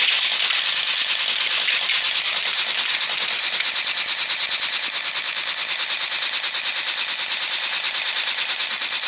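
Well D93 Uzi electric airsoft gun (AEG) firing fully automatic in one long unbroken burst, its motor-driven gearbox and piston cycling in a rapid, even rattle.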